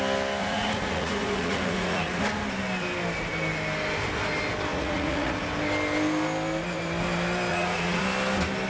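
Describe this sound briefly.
Porsche 997 GT3 Cup's flat-six engine at racing speed, heard inside the cockpit.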